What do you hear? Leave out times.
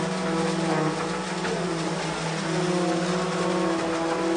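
Heavy diesel engines of construction machinery running steadily, the engine note shifting a little in pitch now and then, with a few brief sharp knocks.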